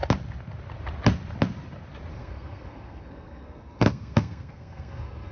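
Aerial firework shells bursting overhead: about six sharp bangs, mostly in pairs, with a low rumble between them.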